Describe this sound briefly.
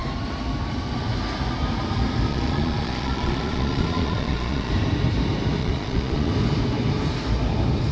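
London Underground S Stock train accelerating: its traction motors whine in several tones that rise steadily in pitch over the rumble of the wheels on the track.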